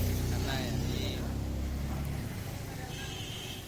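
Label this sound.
vehicle engine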